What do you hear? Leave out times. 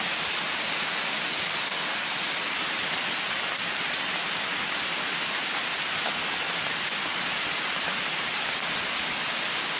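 Steady rushing of a mountain stream, with a few faint crackles from a small kindling campfire.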